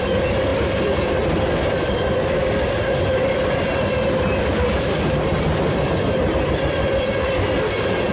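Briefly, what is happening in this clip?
Freight train's hopper and gondola cars rolling steadily past: a continuous rumble and clatter of steel wheels on rail, with a steady high tone held throughout.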